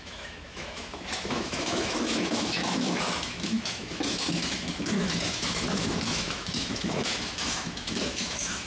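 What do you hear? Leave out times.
Small poodles playing on a hardwood floor: their claws click and scrabble on the wood as two of them tug at a plush toy.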